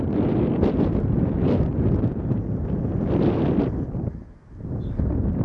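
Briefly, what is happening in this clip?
Wind buffeting the camera microphone, a loud gusting rumble with brief lulls.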